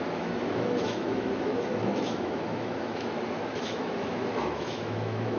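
Steady, echoing background din with several short, sharp clicks spread through it.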